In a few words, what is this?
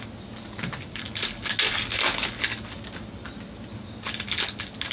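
card pack wrapper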